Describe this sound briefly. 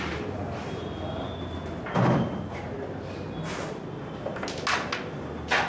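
A carrom shot.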